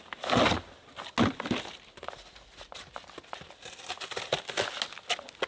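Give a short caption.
Cardboard boxes being handled and torn apart: irregular crinkling, rips and crunches.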